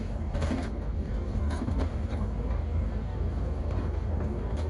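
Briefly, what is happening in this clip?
Scania N270UD double-decker bus's five-cylinder diesel and drivetrain heard from inside the saloon while under way at speed: a loud, steady low drone with road noise.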